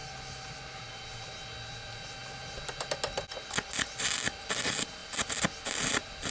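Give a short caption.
Electric arc welding on rebar.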